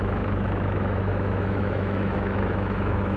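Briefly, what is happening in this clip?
A steady, low engine drone that holds at the same pitch and loudness throughout.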